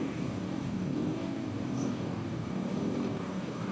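Motor vehicles running in street traffic, engine pitch rising and falling again and again over a steady background noise.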